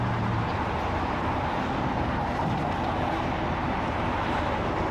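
Steady road traffic noise from passing cars. A low steady tone stops about half a second in, and a single sharp knock comes near the end.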